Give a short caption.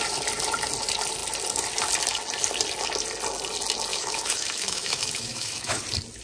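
Hot water poured from a kettle in a steady stream into a pressure cooker, splashing onto the vegetables and the rising water in the pot.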